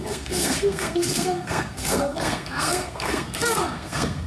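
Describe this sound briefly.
Clicks and taps of plastic toy parts being handled in a toy bathtub, under a child's quiet murmuring voice.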